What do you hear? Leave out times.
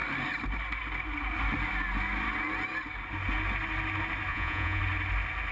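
Mud-bog truck's engine running loud and revving, heard from inside the caged cab.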